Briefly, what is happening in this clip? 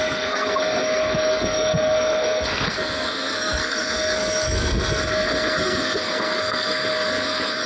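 A bee vacuum's motor runs with a steady whine while it draws bees in through a hose at the wall cavity.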